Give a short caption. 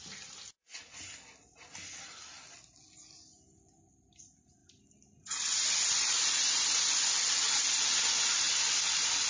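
Spice-coated fish frying in hot oil in a pan.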